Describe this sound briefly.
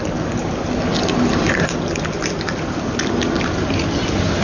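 A cat crunching and chewing dry kibble, heard as faint, irregular small crunches.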